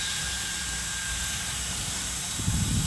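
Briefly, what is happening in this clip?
Norfolk and Western No. 475, a 4-8-0 steam locomotive, standing with steam hissing steadily over a low rumble.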